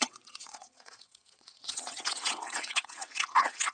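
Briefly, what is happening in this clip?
Close-miked chewing and biting of a whole cooked octopus: dense wet mouth clicks and smacks.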